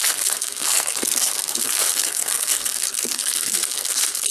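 Plastic bags of diamond-painting drills crinkling as they are handled and taken out of their packaging, an irregular crackle.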